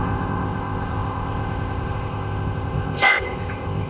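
Steady low rumble of street traffic, with one short car-horn toot about three seconds in.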